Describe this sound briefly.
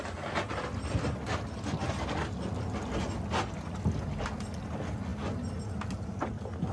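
Fishing boat under way on open water: its engine runs steadily while the hull knocks and splashes through the waves many times.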